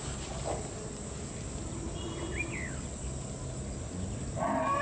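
Steady high-pitched chorus of crickets, with a short bird chirp about halfway through. Just before the end, a louder call with a clear pitch sets in.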